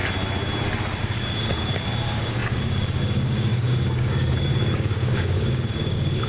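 Steady low engine drone that holds an even pitch.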